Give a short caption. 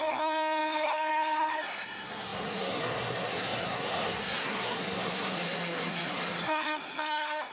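Diesel locomotive horn of a passenger train, a GE U11B, sounding one long multi-tone blast.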